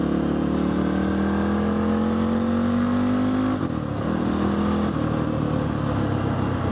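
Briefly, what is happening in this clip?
1994 Honda XR650L's air-cooled single-cylinder four-stroke engine under way, climbing in pitch as it pulls through the gears and dropping back at each shift, several times over.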